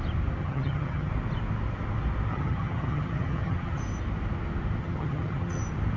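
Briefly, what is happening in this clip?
Steady rumble of nearby road traffic and vehicles.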